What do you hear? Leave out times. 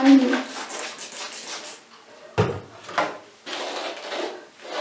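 A plastic trigger spray bottle spritzing detangler onto hair, with hair and bottle handling noise and short bits of a woman's voice.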